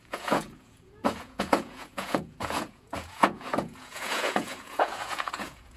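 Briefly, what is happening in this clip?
Plastic bubble wrap and packing tape being picked at and pulled apart by hand: a string of sharp crackles.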